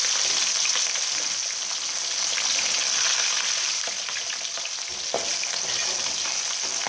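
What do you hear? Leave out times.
Fish frying in hot oil in a pan.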